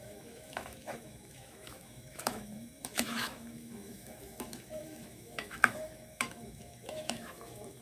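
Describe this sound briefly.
Plastic spoon stirring diced potatoes in tomato sauce in an aluminium pot: irregular knocks and scrapes against the pot's sides, about a dozen, over a faint sizzle from the pot on the heat.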